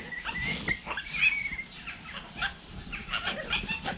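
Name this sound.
monkey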